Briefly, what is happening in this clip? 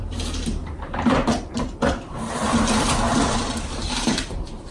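A mop and its bucket being handled: a few sharp knocks and clatters.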